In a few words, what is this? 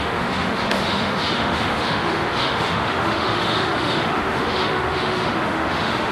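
bird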